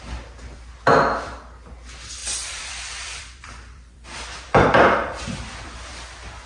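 A cloth wiping and rubbing across a glass shower door in short, loud strokes: once, then twice in quick succession later on. In between comes about a second of hiss from a Sprayway aerosol glass cleaner being sprayed onto the glass.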